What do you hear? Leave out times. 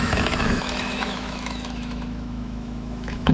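Electric hand mixer whipping boiled potatoes and butter into mash.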